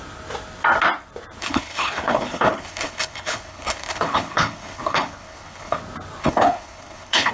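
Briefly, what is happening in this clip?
Irregular clicks and clinks of the grip buttons being moved on the metal Cole-jaw plates of a wood lathe chuck, with knocks as a wooden disc blank is set between them, over a faint steady hum.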